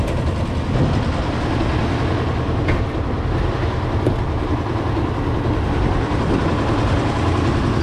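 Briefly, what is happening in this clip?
Diesel engine of a concrete mixer running steadily.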